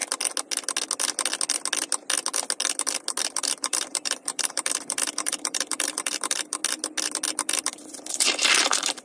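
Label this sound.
calculator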